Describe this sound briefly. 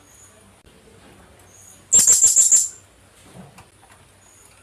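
Philippine hanging parrot (kulasisi) calling.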